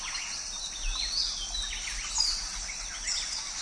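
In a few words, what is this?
birds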